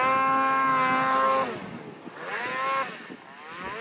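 A mountain snowmobile's two-stroke engine revving hard and holding a high, steady pitch for over a second, then dropping off. It revs up and back down again about halfway through and blips once more near the end.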